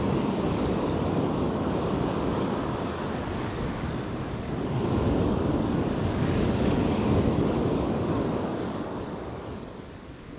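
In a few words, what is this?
ocean surf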